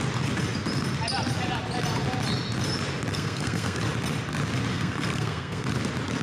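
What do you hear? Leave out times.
Many basketballs dribbled at once on a hardwood gym floor: a dense, overlapping stream of bounces with no pause, echoing in the hall, over voices.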